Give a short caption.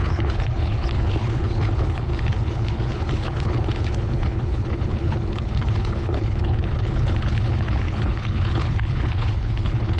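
Wind buffeting the microphone of a camera carried along on a moving bicycle: a steady, heavy low rumble with a hiss above it.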